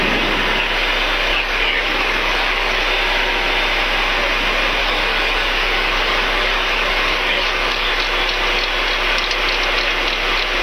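Steady rushing of airflow and turbofan engines heard inside a Cessna Citation business jet's cockpit during the climb after takeoff.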